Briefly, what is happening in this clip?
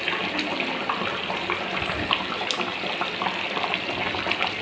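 Fish curry gravy simmering in a pan.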